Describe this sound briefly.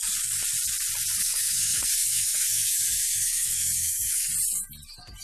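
Chopped tomatoes sizzling loudly in hot mustard oil in a frying pan, stirred with a spatula.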